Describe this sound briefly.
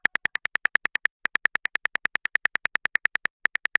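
Smartphone on-screen keyboard clicks.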